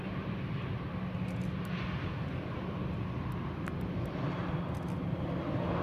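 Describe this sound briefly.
Airbus A320-214's CFM56 jet engines running on the landing rollout.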